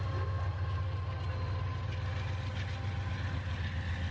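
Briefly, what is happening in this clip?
Diesel passenger train passing close by.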